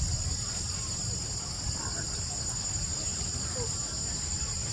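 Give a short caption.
Steady, high-pitched drone of a chorus of insects, unbroken throughout.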